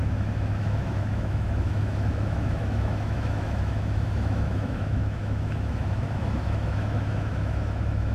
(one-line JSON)
{"title": "late aftrenoon sea, Novigrad - while reading, silently", "date": "2014-07-17 19:49:00", "latitude": "45.32", "longitude": "13.55", "timezone": "Europe/Zagreb"}